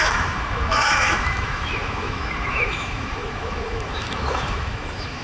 Quartier du Biéreau, Ottignies-Louvain-la-Neuve, Belgique - Lonely crow
Near a school, a lonely crow is calling because it's hungry.
Ottignies-Louvain-la-Neuve, Belgium